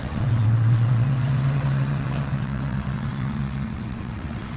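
A vehicle engine's steady low hum over outdoor traffic noise. It is loudest about half a second in, then slowly eases off.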